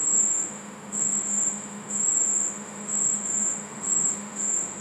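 A cricket chirping in high-pitched trills, about two a second, over a faint sizzle of tuna pieces frying in coconut oil.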